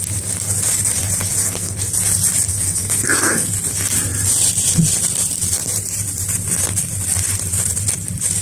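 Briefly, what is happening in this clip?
Handheld sparklers burning.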